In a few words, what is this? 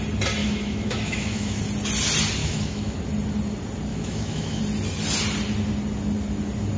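laser cutter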